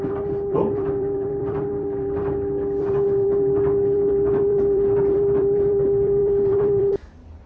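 Sine-wave control tones played from a waterproof speaker underwater to steer a sound-controlled DIY submarine: one steady tone, joined by a second, lower tone about half a second in, both cutting off sharply near the end. Faint, evenly spaced ticks run beneath the tones.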